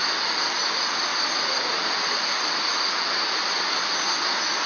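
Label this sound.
owl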